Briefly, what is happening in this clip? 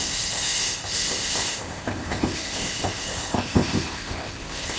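Double-deck passenger coaches rolling slowly into a station, wheels rumbling and knocking over the rails.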